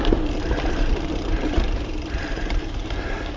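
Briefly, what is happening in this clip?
Mountain bike rolling over a rocky dirt trail: tyres crunching on dirt and stones with a steady mechanical buzz, typical of the rear hub's freewheel ratcheting while coasting, and light rattles from the bike.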